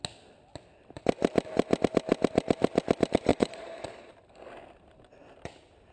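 Paintball marker firing a rapid burst of about two dozen shots, roughly ten a second, for about two and a half seconds starting a little over half a second in.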